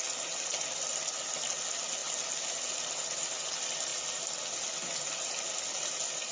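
Onion-tomato masala cooking in an open pressure cooker, a steady sizzling with fine crackle throughout.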